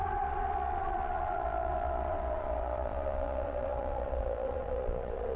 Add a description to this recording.
while exploring an abandonded wasteland in between buildings and train tracks, suddenly many sirens started and created strange sonic pattern all over the place. (SD702, DPA4060)